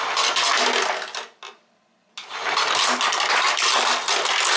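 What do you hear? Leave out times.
Ice dispenser dropping ice cubes into a paper cup with a rattling clatter, in two runs.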